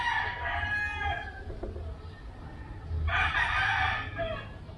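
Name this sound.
rooster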